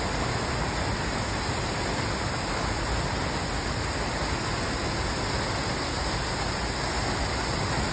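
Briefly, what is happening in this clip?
Tall waterfall plunging down a cliff into a pool: a loud, steady rush of falling water that holds even throughout.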